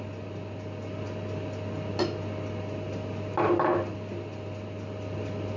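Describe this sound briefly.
Small ceramic bowl knocked by a silicone basting brush as paprika is stirred into oil.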